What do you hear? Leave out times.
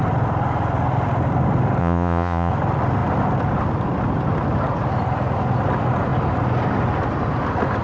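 A motor vehicle's engine running steadily while under way, mixed with wind and tyre noise on an unpaved dirt road.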